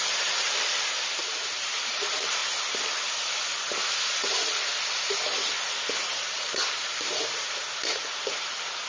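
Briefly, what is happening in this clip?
Vegetable stems and meat stir-frying in a wok: steady sizzling with the clicks and scrapes of a spatula against the pan.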